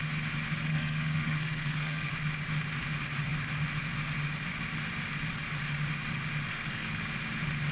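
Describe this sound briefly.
Car engine running at a steady cruising pitch while driving, with wind and road noise on a camera fixed to the car's roof.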